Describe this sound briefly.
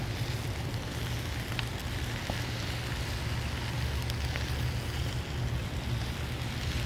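Steak sizzling on the grate of a charcoal grill: a steady hiss with occasional sharp crackling pops.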